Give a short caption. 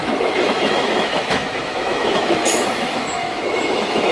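JR Freight container train's flat wagons passing close by at speed, their wheels clacking over the rail joints in a steady repeating rhythm.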